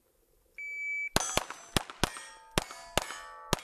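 A shot timer beeps about a second in, then a KelTec CP33 .22 LR pistol fires a rapid string of about seven shots over two and a half seconds, steel targets ringing with the hits. The ringing of the plates hangs on after the last shot.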